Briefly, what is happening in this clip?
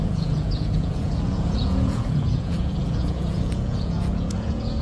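Outdoor ambience: a steady low rumble of distant city traffic with faint, scattered bird chirps.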